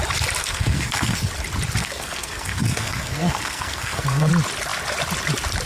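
Shallow muddy water trickling and splashing as live catfish are scooped by hand into a woven basket, with a few sharp wet slaps and splashes of the fish.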